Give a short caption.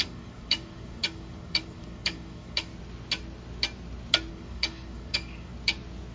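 Clock ticking.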